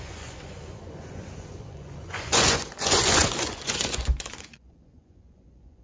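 Thin plastic carrier bag crinkling loudly for about two seconds as a takeaway box is pulled out of it, after a steady low background rumble.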